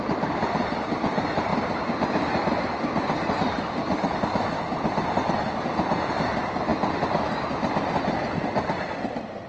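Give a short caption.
Passenger train's locomotive horn giving two short blasts.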